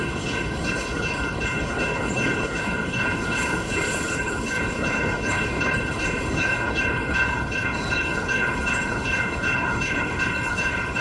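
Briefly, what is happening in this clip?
Freight cars rolling past on the rails, a steady rumble of wheels. Through it the railroad crossing bell rings steadily.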